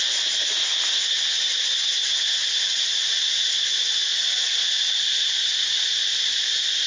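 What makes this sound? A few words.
insects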